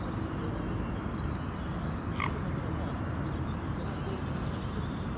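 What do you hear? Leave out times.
Lakeside ambience.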